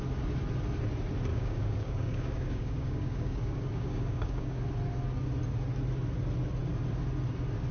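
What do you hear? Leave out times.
Combine harvester running steadily while harvesting: a constant low engine drone with the threshing machinery's hum, even in pitch and level throughout.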